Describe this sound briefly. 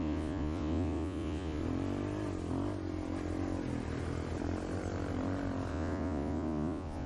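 Yamaha Warrior 350 ATV's single-cylinder four-stroke engine revving up and down again and again as the quad is ridden hard through turns.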